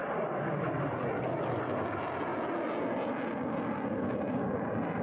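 Solid-fuel rocket motor of a Buk surface-to-air missile burning just after launch: a loud, steady rushing noise that cuts off suddenly near the end.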